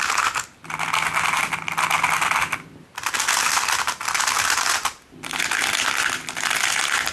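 Magnetic 3x3 speed cubes turned fast by hand: a dense patter of light plastic clicks and rustles, in runs of about two seconds with short silent breaks between them. The cubes compared are the X-Man Tornado V2 M, which is really quiet, then the MoYu WeiLong WR M 2021 and the MoYu RS3 M 2020.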